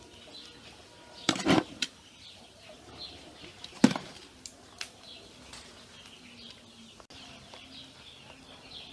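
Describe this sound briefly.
A metal slotted skimmer scrapes and knocks against an aluminium pot as cooked rice is scooped out, with a few clanks.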